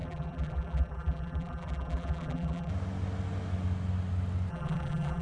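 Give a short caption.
Iseki 447 rice combine harvester's diesel engine running steadily under load as it cuts rice, a low even hum that slowly grows quieter as the machine drives away along the row.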